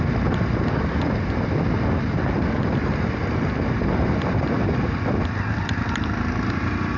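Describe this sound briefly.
Motorcycle on the move: engine running under steady wind rush on the microphone.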